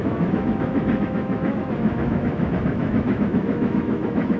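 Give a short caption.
A steam-hauled train behind the Escatron 2-4-2 steam locomotive running at speed, heard from the carriages: rapid clatter of wheels and running gear over the rails with the locomotive's exhaust.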